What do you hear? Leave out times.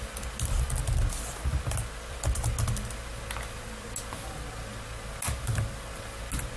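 Typing on a computer keyboard: irregular key clicks in short runs.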